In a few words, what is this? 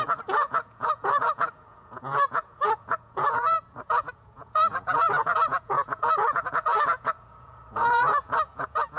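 goose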